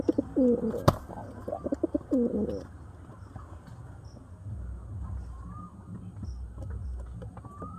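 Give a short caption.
Domestic pigeon cooing.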